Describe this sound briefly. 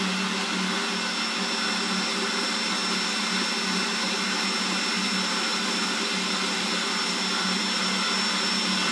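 Kogan stand mixer motor running steadily with a whine while beating batter in a steel bowl.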